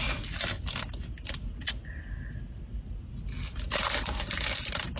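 A clear plastic snack wrapper crinkling as it is handled and opened, starting about four seconds in, after a few scattered light clicks.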